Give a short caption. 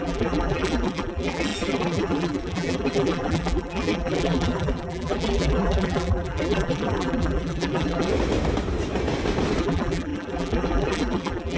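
Train running sound: a steady rumble of railway wagons rolling along, with repeated clickety-clack from the wheels over rail joints.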